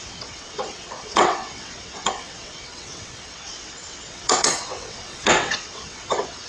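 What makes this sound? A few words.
machine parts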